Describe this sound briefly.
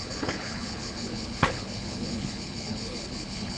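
Steady, high-pitched chirring of insects.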